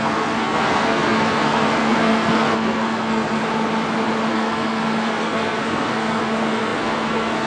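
Kintetsu 30000 series Vista EX express train moving slowly alongside the platform: steady running noise with a constant low hum.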